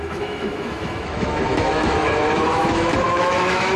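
A train passing close by, getting louder about one and a half seconds in, with the clatter of wheels on the rails and steady tones over the rumble.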